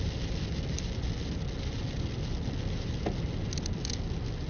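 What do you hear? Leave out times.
Steady road and engine noise heard inside a car cabin, with tyres running on a wet road, and scattered ticks of raindrops hitting the windscreen.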